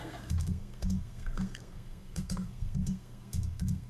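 Typing on a computer keyboard: a dozen or so irregularly spaced keystrokes as a short word is typed.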